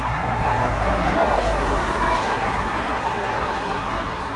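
Road traffic noise, a steady rush that swells as a vehicle passes about one and a half seconds in, then slowly fades.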